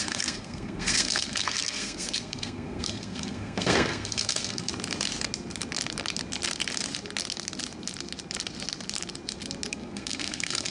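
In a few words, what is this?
plastic packaging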